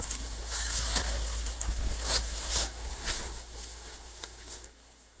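Rustling and footsteps on dry grass as a person gets up off the ground and walks, with a series of short knocks and scuffs over a steady low rumble.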